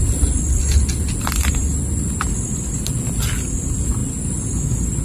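A continuous high-pitched insect call, holding one steady shrill pitch throughout, with a few light clicks and rustles from hands in dry grass and soil.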